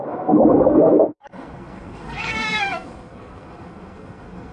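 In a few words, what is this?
cat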